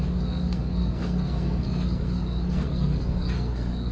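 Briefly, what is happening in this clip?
Crickets chirping steadily in a high, rapidly pulsing trill, over a low steady hum.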